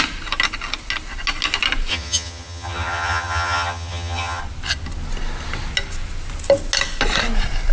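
Metal clicks and scrapes of a pry bar levering the crankshaft pulley, turning a Daihatsu DM950D three-cylinder diesel over by hand to rotate it 180 degrees for valve adjustment. Irregular clicks, with a scraping sound lasting about a second around three seconds in and another cluster of clicks near the end.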